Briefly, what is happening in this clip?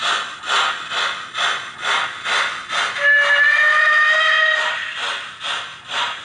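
Howes of Oxford sound decoder in a Hornby OO-gauge 'Merchant Navy' model locomotive, played through a bass-enhanced speaker.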